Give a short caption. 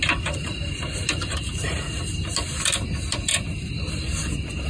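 About half a dozen scattered light metallic clicks and taps of hand-worked hardware at the front differential mount, as the top nut comes off, over a steady low rumble.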